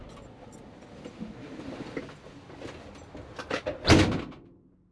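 The 1973 Ford F100's engine is switched off and its low rumble stops. Rustling and clicks follow as the driver gets out, then the cab door is slammed shut about four seconds in, the loudest sound.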